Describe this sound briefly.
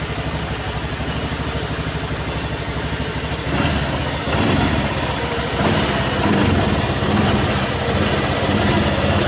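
Honda Airblade 150 scooter's single-cylinder engine, running on a freshly fitted NGK Iridium spark plug.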